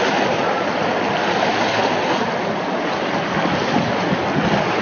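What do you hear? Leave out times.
Steady wind rushing over the microphone on harbour water, with a faint low hum of ship engines underneath.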